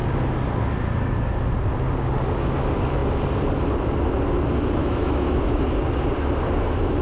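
Motorbike engine running steadily while riding, with wind and road noise.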